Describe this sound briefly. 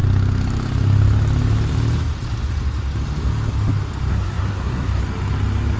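Vehicle engine running.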